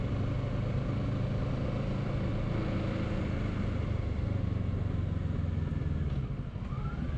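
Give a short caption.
2022 Kawasaki Z650's parallel-twin engine running steadily under way, with wind rush over the microphone.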